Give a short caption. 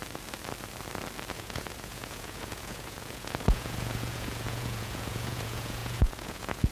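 Surface noise of an old film soundtrack: a steady hiss under a low hum that cuts out and comes back, with scattered sharp clicks and pops.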